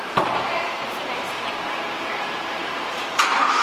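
Steady background noise of a factory assembly hall, with a sharp knock about a third of a second in and a louder rush of noise near the end.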